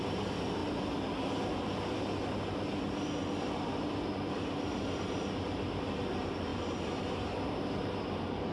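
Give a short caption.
Velocity S-FG's 180 hp rear-mounted pusher engine and propeller running steadily, heard from inside the cockpit.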